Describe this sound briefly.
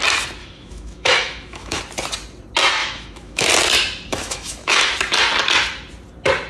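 A deck of tarot cards being shuffled by hand.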